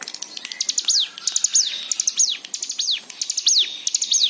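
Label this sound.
songbird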